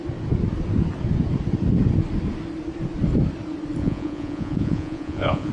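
Wind buffeting the phone's microphone in irregular gusts, a low rumbling noise, with a steady low hum underneath from about half a second in.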